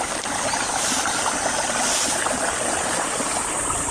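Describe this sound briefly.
Water trickling in a small grassy stream.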